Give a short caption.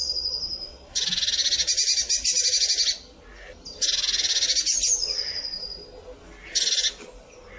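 Eurasian blue tit calling.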